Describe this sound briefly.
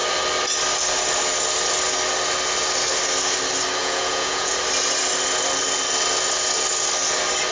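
Metal spinning machine forming an aluminium pot blank.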